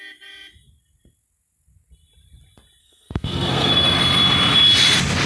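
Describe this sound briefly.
A few faint, short vehicle horn toots.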